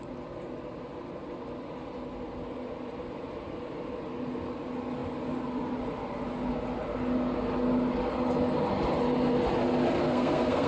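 Class 91 electric locomotive, number 91119, hauling an InterCity 225 set as it approaches: a steady hum with a rising rush of wheel and rail noise, growing steadily louder as the train draws close.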